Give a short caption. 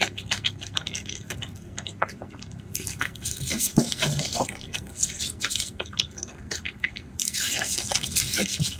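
Close-miked wet chewing and lip-smacking of someone eating braised pork leg, a dense run of sticky clicks and smacks, with squelching as the gelatinous meat is picked up in a plastic-gloved hand.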